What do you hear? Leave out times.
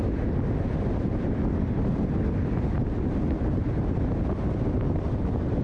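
Steady road and wind noise of a car driving along: an even low rumble with no break or change.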